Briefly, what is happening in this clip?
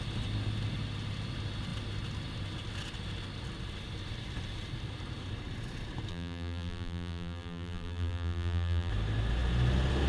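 A Cessna 172M's Lycoming O-320 four-cylinder engine and propeller, heard from inside the cockpit and throttled back to low power for the landing.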